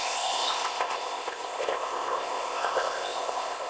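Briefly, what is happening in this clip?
Train running, heard from inside the driver's cab.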